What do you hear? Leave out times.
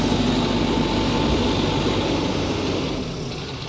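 Heavy diesel engine of a Mahindra motor grader running as it spreads gravel.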